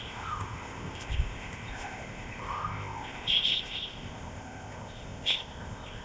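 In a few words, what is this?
bird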